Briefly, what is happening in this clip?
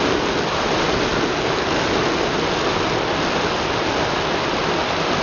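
Steady rush of airflow over the onboard camera of a Bixler 2 RC plane in flight, with faint steady tones underneath, likely from its electric pusher motor.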